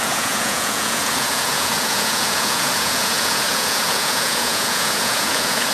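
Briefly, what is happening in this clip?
Water of a rocky mountain stream and small waterfall rushing over boulders, a steady, unbroken rush.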